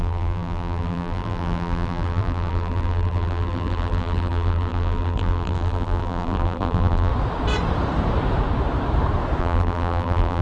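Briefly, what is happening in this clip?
Car traffic noise at a stop light with an engine idling.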